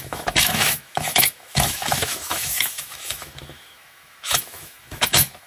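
A paper trimmer's sliding scoring head run along its rail to score a sheet of cardstock, with several sharp clicks and knocks and some scraping as the card is shifted and the head is moved. There is a short quiet pause a little past the middle.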